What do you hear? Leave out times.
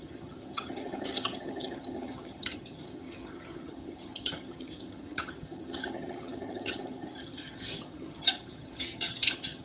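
Close-up crunching and chewing of pani puri, the crisp fried shells breaking in the mouth with wet mouth noises.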